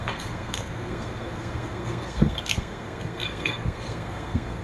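Plastic makgeolli bottle being handled and poured into a metal bowl: a few small clicks, a sharper knock about halfway through and light metallic clinks, over a steady low background hum.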